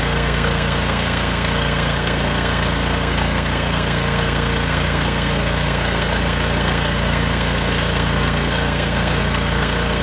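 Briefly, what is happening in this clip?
Honda engine of a gas pressure washer running steadily at constant speed, driving the pump of a drain jetter.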